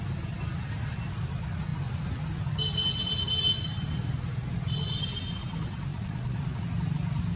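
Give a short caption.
Steady low rumble of a vehicle engine idling.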